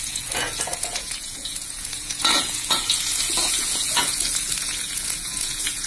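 Sliced shallots, garlic and chilies sizzling in hot oil in a wok, the start of a sauté. A few times a metal spatula scrapes and knocks against the pan as they are stirred.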